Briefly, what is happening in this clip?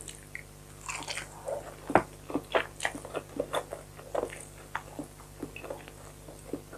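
A person chewing fried fish and rice with the mouth close to the microphone: a string of short, irregular wet clicks and smacks.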